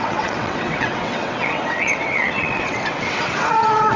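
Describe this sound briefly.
Geese honking.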